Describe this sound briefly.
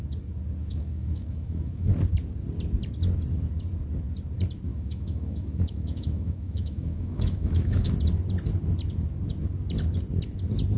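Several hummingbirds hovering and feeding at a feeder: a low hum of wingbeats with many short, sharp chip calls throughout.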